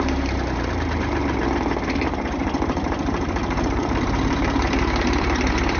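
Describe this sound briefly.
Ford 2000 tractor engine running steadily at idle.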